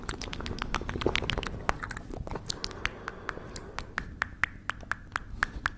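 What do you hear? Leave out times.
Close-miked mouth and tongue sounds.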